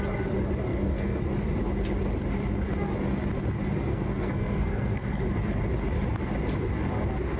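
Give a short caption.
Inside a stainless-steel executive passenger coach of a train running at about 115 km/h: a steady, loud rumble of wheels on rail with a constant hum underneath.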